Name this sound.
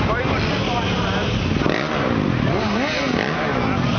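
motorcycle engine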